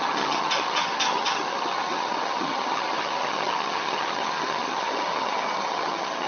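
Honey extractor spinning frames of comb: a steady motor whir with a constant hum, and a few quick clicks about half a second in.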